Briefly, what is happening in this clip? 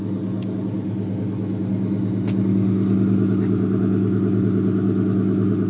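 2004 Mustang GT's 4.6 L V8, breathing through long-tube headers, an off-road H-pipe and Mac mufflers, starting cold.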